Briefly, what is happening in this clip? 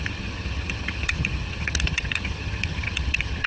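Storm surf breaking on the beach as a steady wash, with many irregular sharp ticks of raindrops hitting the camera.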